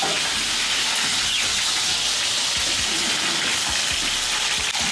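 Food sizzling steadily in a frying pan on a gas stove.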